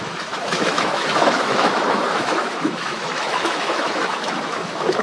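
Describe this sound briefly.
Lake water lapping and splashing against rocks, swelling and fading in several waves.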